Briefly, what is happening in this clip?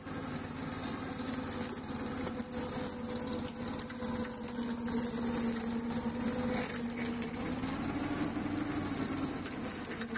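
Swaraj mini tractor's diesel engine running steadily under load while its rear-mounted chain slasher spins, cutting through tall weeds. The engine note wavers a little in pitch as the load changes.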